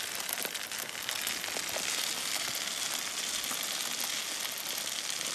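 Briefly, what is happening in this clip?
Shelled corn pouring steadily from a feed sack into a plastic barrel, an even hiss of kernels sliding and landing on the pile.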